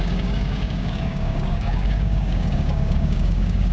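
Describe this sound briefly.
Engines of classic cars and hot rods rumbling steadily as they drive slowly past at low speed, with the murmur of people talking in the background.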